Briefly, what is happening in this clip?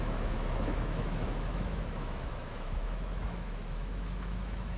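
Pickup truck driving through a shallow river ford, its tyres churning up a rushing splash of water over the low run of its engine.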